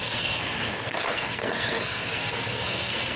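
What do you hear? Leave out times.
A radio-controlled monster truck running on concrete: bursts of motor and tyre noise.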